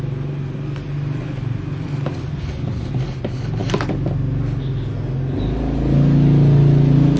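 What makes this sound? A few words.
vehicle engine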